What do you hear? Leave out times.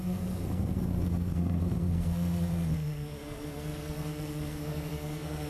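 Blade 350 QX quadcopter's brushless motors and propellers humming, heard from the camera on board.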